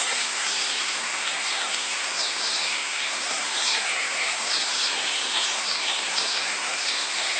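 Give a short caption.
A soft, steady water hiss with small songbirds chirping and trilling on and off over it: a nature soundscape.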